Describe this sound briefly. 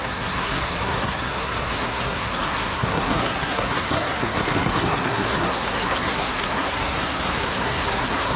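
Heavy rain pouring down and splashing on wet concrete and surfaces close by, a dense, steady hiss.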